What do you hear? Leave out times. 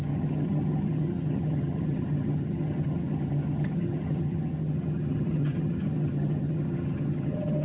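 Steady low cabin noise of a Boeing 747 in flight: its jet engines and the rushing air heard from inside the cabin at a window seat.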